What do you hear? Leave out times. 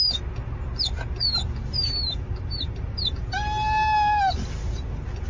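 Australian cattle dog (blue heeler) whining in a run of short, high, falling squeaks.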